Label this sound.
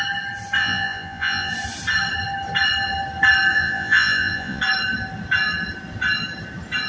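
train bell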